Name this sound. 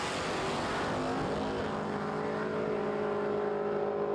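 race car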